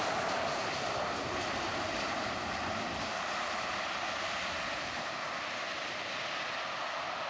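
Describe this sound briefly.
Boeing 737-300's CFM56-3 jet engines running at high power, a steady loud jet noise with a hiss.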